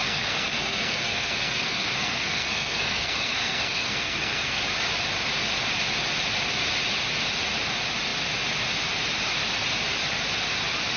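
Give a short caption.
Heavy rain pouring down hard: a dense, steady hiss of downpour that holds even throughout.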